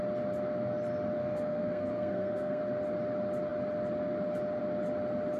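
Steady room noise: an even hiss under a constant mid-pitched hum, with faint ticks about twice a second.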